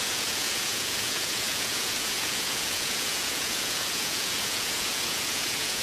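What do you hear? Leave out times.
Heavy rain falling steadily in a forest: a dense, even hiss that does not let up.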